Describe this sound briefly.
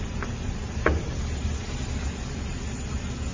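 A few sharp metal clicks and knocks as the air bearing spindle fixture of a tool and cutter grinder is slid and turned by hand.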